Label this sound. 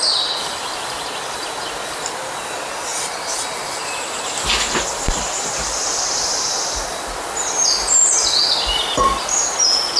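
spoon and bowl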